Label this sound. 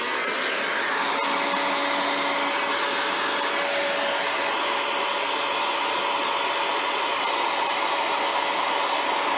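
heat gun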